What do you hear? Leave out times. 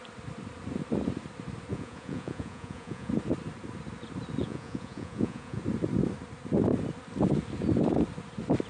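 Honeybee swarm buzzing: a steady hum of many wings.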